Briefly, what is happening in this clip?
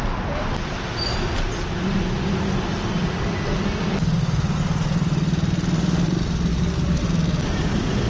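City road traffic passing close by.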